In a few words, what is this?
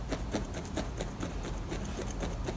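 felting needle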